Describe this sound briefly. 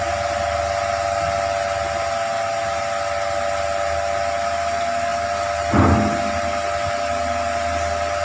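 Steady hum and whine of an electric motor running, over an even hiss.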